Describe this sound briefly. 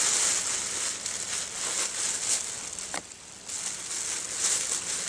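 Plastic bag crinkling and rustling as a hand rummages inside it.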